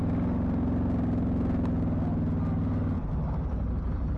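ATV engine running steadily at raised revs, then easing back to a lower idle about three seconds in.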